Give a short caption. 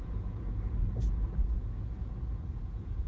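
Car driving: a steady low rumble of tyres on the road and engine.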